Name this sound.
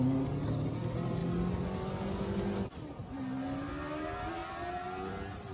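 golf cart engine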